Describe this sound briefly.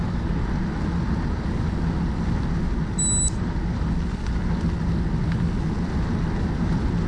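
Steady rush of wind on the camera microphone and tyre noise from a gravel bicycle being ridden, under a low steady hum.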